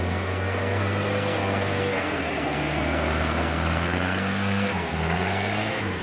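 Mitsubishi Fuso light truck's diesel engine running hard under load as its rear wheels spin in deep mud, the engine note wavering up and down in the second half. The truck is stuck and not getting traction.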